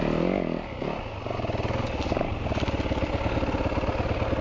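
Motorcycle engine revving under way, its pitch swinging up and down in the first second, then pulling steadily, before the level drops away sharply at the very end.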